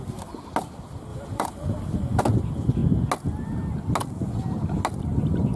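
A wooden club pounding a bamboo post down into a raft of banana tree trunks: six evenly spaced strikes a little under a second apart.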